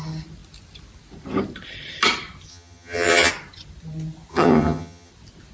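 Tableware sounds: a spoon and chopsticks scraping and knocking against bowls and plates, a few separate clinks and rubs, with one sharp knock near the end.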